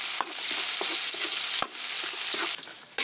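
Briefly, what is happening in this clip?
Garlic and turmeric sizzling in a metal wok while a wooden spatula stirs and scrapes, with sharp knocks against the pan.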